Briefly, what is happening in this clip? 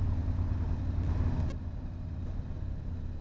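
Harley-Davidson V-twin engine running under way with wind noise. The engine note climbs several times as the rider accelerates.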